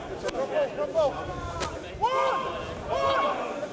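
Rugby players shouting calls at a distance over open-air crowd noise. A couple of sharp cracks come about half a second and nearly two seconds in.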